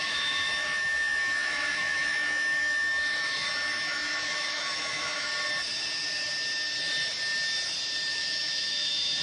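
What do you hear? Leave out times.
Water-cooled 3 kW spindle of a double-head CNC wood router running at speed with a steady high-pitched whine as its bit routes grooves into an MDF panel. Fainter tones come and go as the head moves along the cut.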